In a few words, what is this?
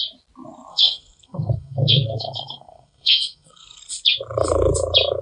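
cat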